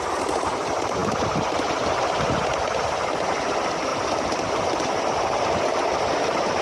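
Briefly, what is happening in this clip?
Miniature ride-on steam locomotive running along the track, heard close from the carriage behind it: a steady rush of steam and running noise, with scattered clicks of the wheels over the rail joints.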